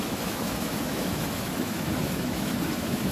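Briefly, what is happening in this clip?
River water rushing over rocks and pouring through wooden sluice boards, a steady, even rush.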